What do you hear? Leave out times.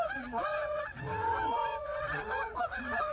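A flock of Canada geese honking, many calls overlapping at once.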